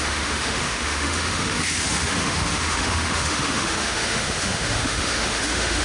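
Steady hiss of heavy rain falling on an umbrella and wet paving, with a low rumble underneath. A brief, sharper hiss cuts in about one and a half seconds in.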